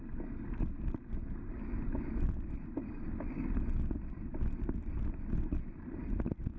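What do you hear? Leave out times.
Mountain bike rolling along a dirt forest trail: a steady rumble of tyres on dirt with frequent small rattles and knocks from the bike over bumps.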